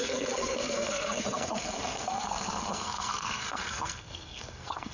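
Water from a garden hose spray nozzle running into a plastic jug, a steady rush with a rising tone as the jug fills, cut off suddenly about four seconds in.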